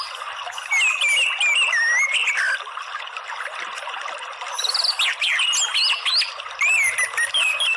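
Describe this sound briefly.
Orange-headed thrush singing: a run of varied warbling phrases with quick rising and falling whistles, broken by short pauses, over a steady hiss.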